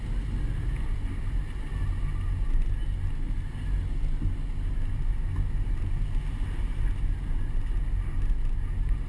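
Steady low wind noise on the microphone of a camera mounted outside a slowly moving vehicle, mixed with the vehicle's engine and road noise.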